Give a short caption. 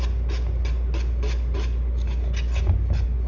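A utensil scraping and clicking against a mixing bowl in quick strokes as pancake batter is stirred, in spurts with short pauses, over a steady low hum.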